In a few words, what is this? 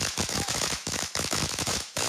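firework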